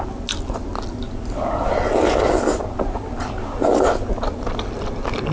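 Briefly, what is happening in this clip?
Close-up eating sounds of a person eating ox-bone soup with rice and noodles from a spoon.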